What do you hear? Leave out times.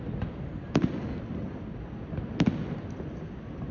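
Fireworks display.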